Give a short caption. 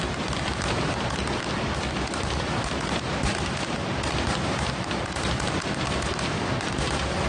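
Fireworks display going off in rapid succession: a dense, continuous crackle over a low rumble of bursting shells.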